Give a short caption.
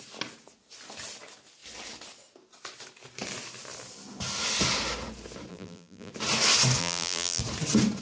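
Cardboard vinyl record sleeves being handled on a desk: irregular rustling and sliding with a few sharp knocks on the tabletop.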